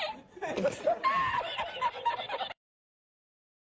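A man laughing hard in high-pitched bursts, cutting off suddenly a little under three seconds in.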